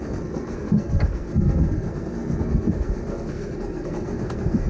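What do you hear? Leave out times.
Noise on a small boat in wind and chop: a steady low rumble with irregular low thumps as wind buffets the microphone and water slaps the hull, plus a few sharp clicks.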